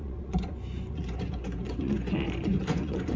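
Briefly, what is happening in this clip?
Early-1900s Singer Red Eye sewing machine running steadily as it stitches through fabric, with a few light mechanical ticks. It is sewing back over its own stitch line as a hand-made backstitch, since the old machine has no reverse.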